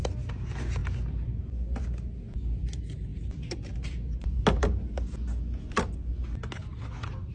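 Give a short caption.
Plastic products and packaging being picked up and handled on store shelves: scattered sharp clicks and taps over a steady low rumble of store ambience.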